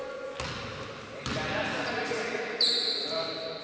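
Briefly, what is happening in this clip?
Basketball game on a wooden-sounding gym floor: a ball bouncing in repeated sharp knocks as players dribble, mixed with short high squeaks of shoes on the court and players' voices.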